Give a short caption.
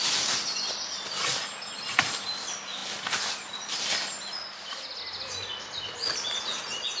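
Small woodland birds chirping and singing throughout.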